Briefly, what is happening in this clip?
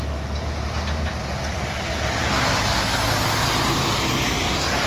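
A diesel semi truck pulling a lowboy trailer for an oversized load drives past close by, its engine working and its tyres loud on the road.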